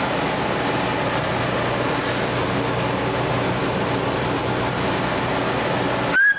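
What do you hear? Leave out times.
Kraft paper making machine running: a steady mechanical noise with a low hum.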